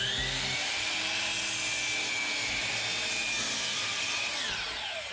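DeWalt miter saw motor spinning up with a quickly rising whine, running steadily through a cut in a wooden board, then spinning down with a falling whine near the end.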